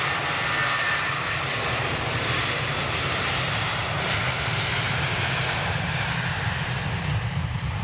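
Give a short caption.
Jet airliner's engines at takeoff power, close to the runway: a steady loud engine noise, heaviest in the low end.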